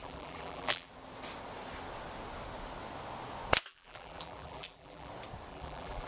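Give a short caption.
Break-barrel pellet gun shooting at an old laptop.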